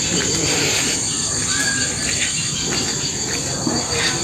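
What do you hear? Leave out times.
Steady high-pitched chirring of insects, like crickets or cicadas in the garden vegetation.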